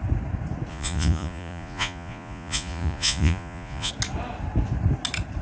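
Metal spoon stirring chunky salsa in a small dish, clinking sharply against the dish about ten times at uneven intervals over a low, uneven scraping rumble.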